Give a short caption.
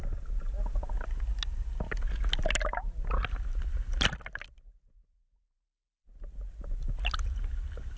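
Muffled sound from an action camera in its waterproof housing underwater.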